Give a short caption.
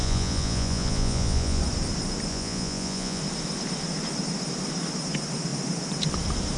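A steady, high-pitched chorus of insects chirring.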